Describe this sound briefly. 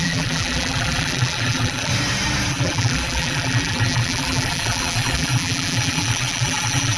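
Komatsu D31P crawler bulldozer's diesel engine running steadily as it pushes dirt and rock fill.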